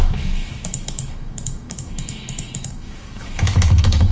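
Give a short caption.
Typing on a computer keyboard.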